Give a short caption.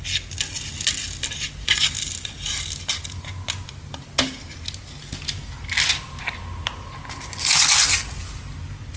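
Diamond-painting materials being handled: crinkling and rustling of thin plastic, with small clicks and rattles of resin drills and plastic containers. It comes in irregular bursts.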